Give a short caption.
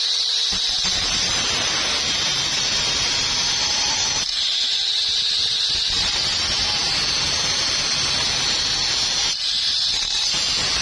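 Angle grinder with a thin cut-off disc slicing through steel square tube.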